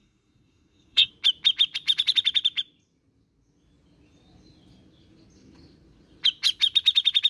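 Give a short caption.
A grey-cheeked bulbul (cucak jenggot) singing in repeated short phrases of rapid, clipped notes separated by pauses.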